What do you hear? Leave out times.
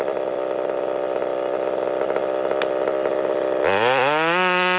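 Husqvarna 372XP two-stroke chainsaw running steadily with its bar buried in the back cut of a large tree.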